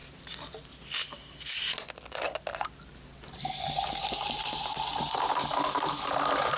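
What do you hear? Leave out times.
A few sharp clinks of glass and ice.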